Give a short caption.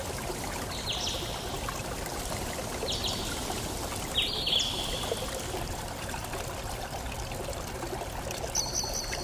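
Steady rushing noise, water-like, from the outdoor surroundings.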